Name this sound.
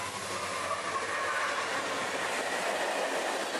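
freight train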